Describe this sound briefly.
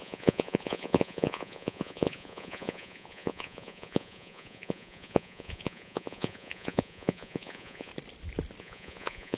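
Rain falling on a surface: a steady high hiss with many separate drops striking irregularly and close together.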